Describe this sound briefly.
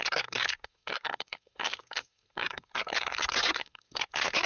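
Storm-force wind gusting against an outdoor security camera's microphone, heard as irregular bursts of rushing noise with short silent gaps between them.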